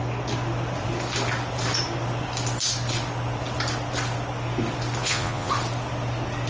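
Light blue slime being squeezed and kneaded by hand, giving soft scattered crackles and small pops, with two sharper pops at about three and five seconds in.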